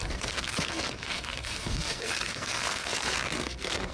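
Old newspaper packing crinkling and rustling as it is handled and pulled away from a wrapped object, with many small sharp crackles.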